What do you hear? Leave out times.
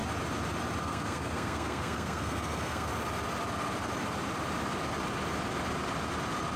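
Accommodation air-conditioning plant with its Emerson Copeland scroll compressor running: a steady, loud machinery drone with an even high whine over it.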